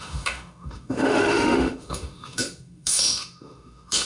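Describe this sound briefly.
An aluminium Pepsi can being handled and pulled open. The pull tab gives sharp clicks, and there are short rushing hisses.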